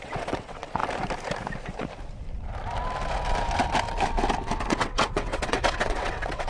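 Toy vehicle rolling over grass: a dense, irregular crackling and clicking from the wheels, joined about three seconds in by a steady high whine.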